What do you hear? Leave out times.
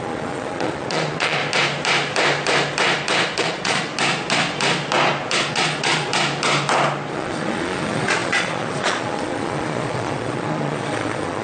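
Hammer driving small nails into the edge of a laminated particle-board shelf panel.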